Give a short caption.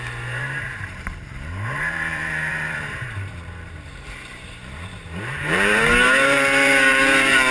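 Ski-Doo MX Z 600 snowmobile's two-stroke twin revving up and easing off again and again.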